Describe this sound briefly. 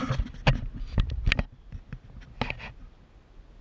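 Handling noise from a camera being gripped and adjusted by hand.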